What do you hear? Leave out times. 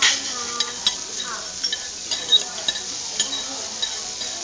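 Rice, vegetables and steak sizzling on a hot iron plate in a steady hiss, while a knife and fork stir the rice and vegetables, the metal cutlery scraping and clinking against the plate several times.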